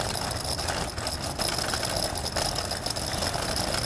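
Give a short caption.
Street din with a vehicle engine running and a rattle, over a steady high whine.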